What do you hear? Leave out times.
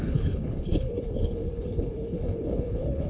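Steady wind rushing over the microphone of a paraglider pilot in flight.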